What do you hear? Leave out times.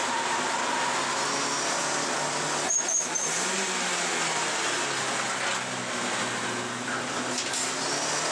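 Alfa Romeo 155 Turbo race car's engine heard from inside the cabin, revving up and dropping back through gear changes under hard acceleration.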